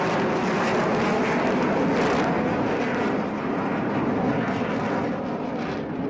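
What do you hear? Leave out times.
Jet engine noise from a formation of military jets flying past overhead.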